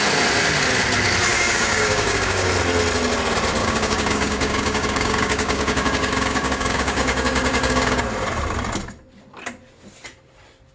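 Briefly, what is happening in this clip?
2002 Arctic Cat ZR 600 EFI snowmobile's two-stroke twin running, revved up and back down several times.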